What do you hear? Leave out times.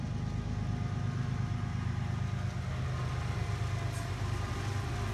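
Diesel locomotives of a CSX freight, led by GE ES44AC No. 911, approaching under power: a low engine drone that grows steadily louder as they close in.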